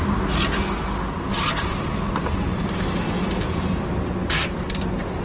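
A motorcycle engine idling steadily, with a few short scraping noises over it.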